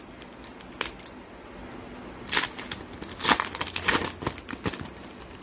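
Foil wrapper of a Pokémon card booster pack crinkling in several short crackly bursts as it is torn open by hand, loudest about two and a half and three and a half seconds in.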